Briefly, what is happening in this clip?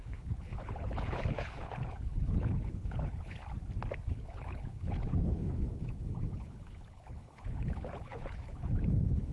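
Gusty wind buffeting the microphone: a low rumble that surges and drops, with scattered short clicks over it.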